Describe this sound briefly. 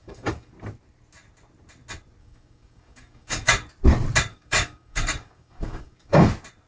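Irregular knocks and clunks from hard objects being handled and set down.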